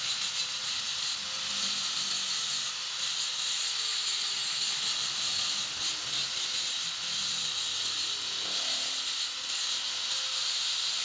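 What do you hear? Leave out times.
Handheld power tool running against the motorcycle frame, its whine dipping in pitch as it bites.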